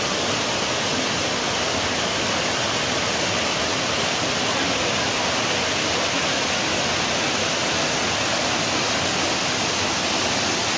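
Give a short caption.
Waterfall cascading over rock boulders.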